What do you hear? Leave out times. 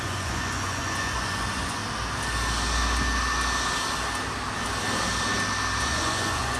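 Goldprint GPUV6090 UV flatbed printer running: a steady low hum under a thin, steady high whine.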